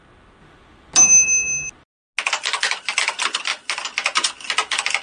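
Computer keyboard typing: a fast run of keystrokes starting about two seconds in. Before it, about a second in, a sharp hit with a short high ring, followed by a cut to dead silence.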